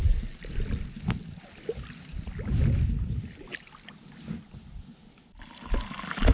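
Wind buffeting the microphone in uneven gusts. About five seconds in it cuts off abruptly, and a hot drink is poured from a pump-action thermos into a steel cup in a steady trickle.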